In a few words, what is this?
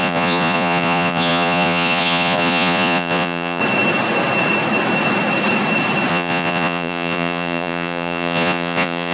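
ambient noise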